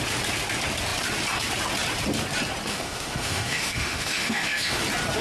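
Dense, irregular clatter of pigeons flapping their wings in a loft, mixed with sharp knocks as a shovel is swung at the perched birds.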